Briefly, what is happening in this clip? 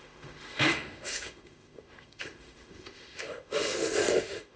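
A man slurping and chewing ramen noodles in bouts.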